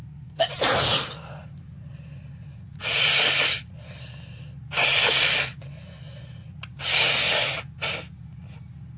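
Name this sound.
sneeze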